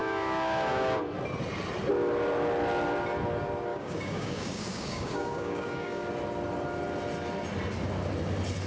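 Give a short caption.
Altamont Corridor Express commuter train passing at speed, its horn sounding several long blasts over the clatter and rumble of its wheels on the rails. The first blast drops in pitch as the train goes by, and the later ones are lower.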